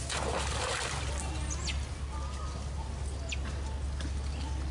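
Water splashing twice in quick succession from macaques swimming in a muddy pond, followed by a few thin, high, descending calls over a steady low hum.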